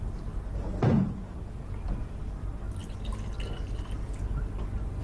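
A cup knocks down onto a table once, sharply, about half a second in, then liquid is poured from a jug into a cup, a faint trickle to refill it.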